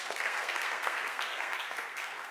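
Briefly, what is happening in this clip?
Audience applauding, many hands clapping together.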